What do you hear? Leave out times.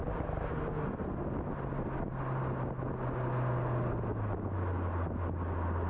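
Volkswagen Golf 8 R's turbocharged 2.0-litre four-cylinder through an Akrapovič exhaust in Race mode: a hard pull ends in a quick upshift.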